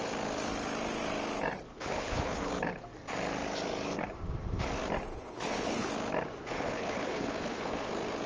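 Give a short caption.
Hiss of herbicide spraying from a backpack sprayer's wand nozzle, coming in bursts broken by short pauses as the trigger is let go and squeezed again.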